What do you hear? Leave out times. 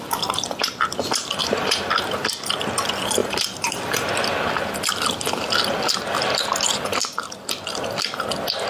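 Close-up eating sounds: a person biting and chewing small ice sweets off sticks, with many sharp crackles and wet mouth clicks.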